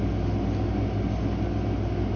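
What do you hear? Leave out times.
Steady low background hum.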